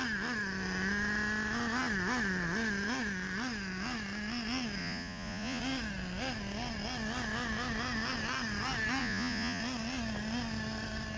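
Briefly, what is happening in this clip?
Traxxas 3.3 nitro engine in an RC monster truck running while the truck is driven.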